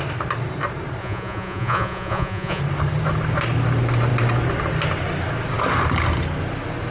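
Scattered light clicks and knocks of induction cooktop parts being handled and fitted during reassembly, over a steady low hum, with a louder scrape about five and a half seconds in.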